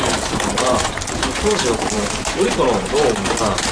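Repeated sharp camera shutter clicks, several a second and irregular, over a man's faint off-microphone question.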